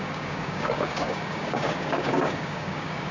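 Clear plastic packaging around a PWM charge controller crinkling in the hand: a scatter of light crackles through the middle, over a steady background hiss.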